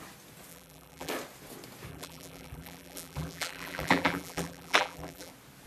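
Kitchen utensils and dishes being handled on a wooden table: a handful of light knocks and clinks, the sharpest clustered between about three and five seconds in.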